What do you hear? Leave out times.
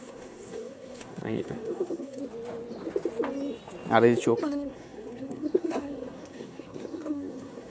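Several domestic pigeons cooing continuously, low warbling calls that rise and fall and overlap one another.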